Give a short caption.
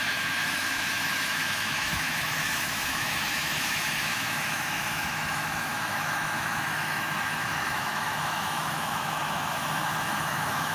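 Large radio-controlled scale BK 117 model helicopter hovering low.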